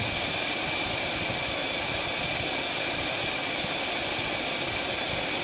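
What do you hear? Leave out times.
March magnetic drill's 1400-watt motor running at its high-speed setting while a 38 mm annular cutter bores steadily through 28 mm steel plate with coolant: a steady, high-pitched whine over the grind of the cut.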